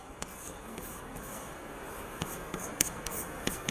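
Chalk writing on a blackboard: a run of scratchy strokes and short sharp taps as a line of symbols is written.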